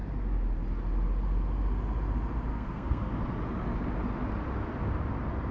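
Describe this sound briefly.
Urban street traffic: cars and vans passing through an intersection, with engine rumble and tyre noise.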